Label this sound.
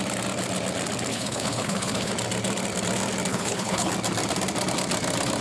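race car engine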